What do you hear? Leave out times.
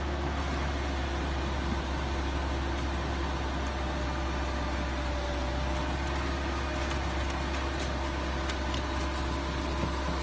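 Engine of a small ride-on park train locomotive running steadily as the train pulls out and travels along the track.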